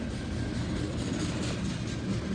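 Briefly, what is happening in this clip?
Freight train cars (tank cars, covered hoppers and intermodal well cars) rolling past, their steel wheels rumbling and clacking over the rail joints.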